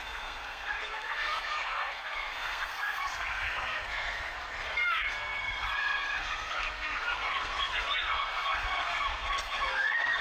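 Hubbub of a seaside crowd talking, with seagull cries over it. The loudest is a quick cluster of arching calls about four and a half seconds in.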